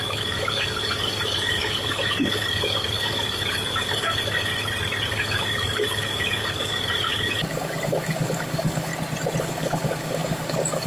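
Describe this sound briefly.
Heavy diesel truck engine idling steadily.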